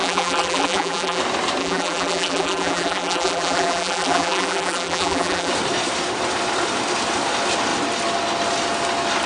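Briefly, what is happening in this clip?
Diesel locomotive heard from its cab, its engine and wheels running steadily along the track.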